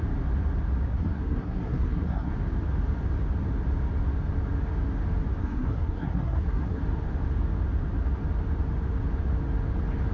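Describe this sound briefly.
SJ X40 (Alstom Coradia Duplex) double-deck electric multiple unit running along the line, a steady deep rumble heard from the driver's cab.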